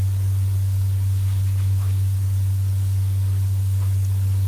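A steady low hum on one pitch.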